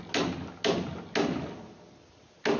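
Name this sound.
hammer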